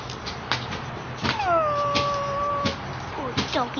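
A dog howling: one long call that slides down and then holds steady for about a second, followed near the end by a few short rising whimpers.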